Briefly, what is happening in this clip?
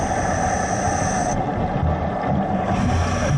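Scuba diver's breathing through a regulator, heard underwater.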